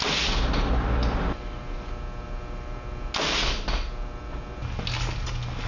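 Two shots from a PSE Fortis compound bow, about three seconds apart, each a sudden sharp crack of the released string and limbs with a short ringing tail.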